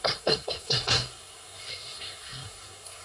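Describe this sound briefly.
Spinning ceiling fan blades slapping repeatedly against a hand held up in their path.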